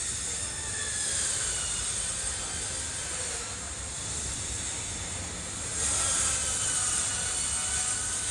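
Low-floor tram of Istanbul's T1 line running along the track: a steady rumble and hiss with a faint whine that rises and falls. It gets louder about five and a half seconds in.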